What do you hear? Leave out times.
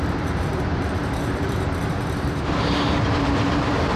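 Steady low rumble of a large car ferry's machinery, heard from the open deck while it manoeuvres at the quay.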